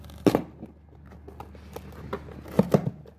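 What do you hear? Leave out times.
Cardboard toy box being pried open by hand, its flaps and cardboard insert pulled and torn: scattered rustles and crackles.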